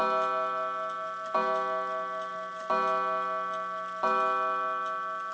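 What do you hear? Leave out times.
Freshly repaired old mantel clock ticking.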